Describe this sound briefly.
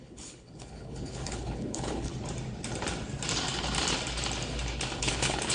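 Metal wire shopping cart being pulled from a nested row and pushed over a tiled floor, its basket and wheels rattling.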